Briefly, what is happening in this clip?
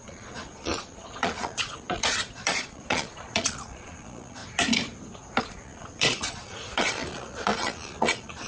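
Eating utensils clinking and tapping against a dish while someone eats, a long run of irregular sharp clicks with short pauses.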